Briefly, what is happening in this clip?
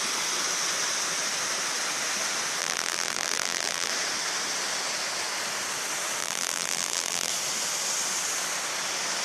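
Waterfall spilling into a rock pool: a steady, even rush of falling and splashing water.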